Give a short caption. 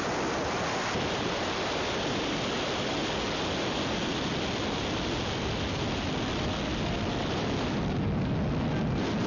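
Loud, steady rush of wind buffeting the microphone.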